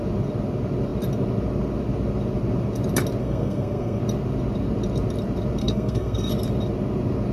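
Steady low room noise with a few faint, short clicks and ticks: one sharper click about three seconds in and a small cluster of ticks near the end.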